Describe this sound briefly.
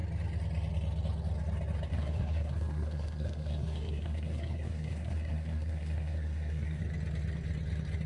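1969 Camaro's 496 big-block V8 exhaust with the QTP Screamer muffler valves open.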